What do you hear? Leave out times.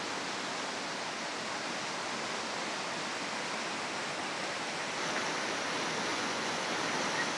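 A river in flood.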